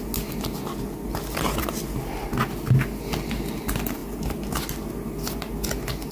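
New tarot cards being handled and pried apart where they are still stuck together: faint rustling and scattered card clicks, with a sharper knock about two and a half seconds in and a sharp click near the end.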